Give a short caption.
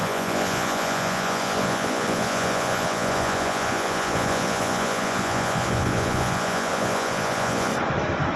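Steady hiss of compressed air through a gravity-feed paint spray gun spraying black paint onto a car door.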